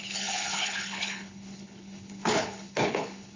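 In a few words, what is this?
pouring water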